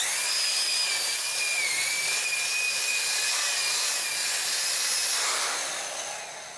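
Electric drill spinning an 80-grit flex hone inside a cast-iron exhaust manifold runner: a steady high whine over abrasive scrubbing as the hone polishes the port. Near the end the drill winds down slowly.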